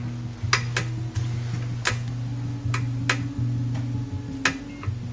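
Sharp, irregular ticks from a frying pan of water heating on an electric hot plate, about six in a few seconds, over a low steady drone.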